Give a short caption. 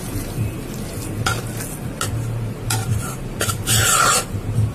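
A spatula stirs shredded chicken and cabbage sizzling in a nonstick frying pan, with one sharp click.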